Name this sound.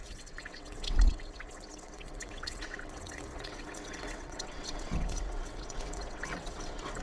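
draining coolant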